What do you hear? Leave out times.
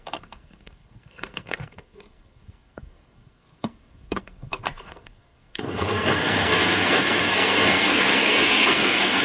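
A few light clicks and knocks as liquid is poured in through the lid of a Domo jug blender.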